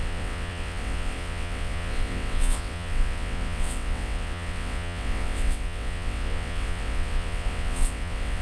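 A handful of sharp computer mouse clicks, spaced a second or two apart with two in quick succession near the middle, over a steady hiss and a low hum.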